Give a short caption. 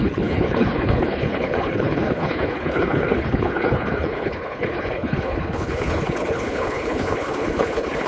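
Motorcycle engine running steadily at low speed, mixed with wind and road noise, heard from on the moving bike.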